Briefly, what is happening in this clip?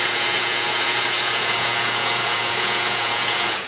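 Small Lego motor, adapted to run from a micro:bit, whirring steadily as it drives the plastic gears that turn the two Lego birds.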